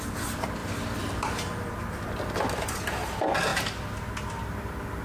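A few light clicks and knocks, then a louder clatter a little past halfway: the plastic air filter housing of a car engine bay being unclipped and opened, and the filter handled.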